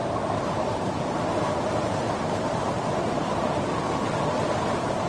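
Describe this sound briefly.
Small boat under way: a steady rush of water along the hull and wind on the microphone, with the boat's engine running underneath.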